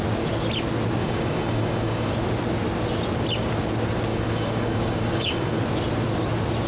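House sparrow chirping: four short single chirps, about two seconds apart, over a steady low background hum.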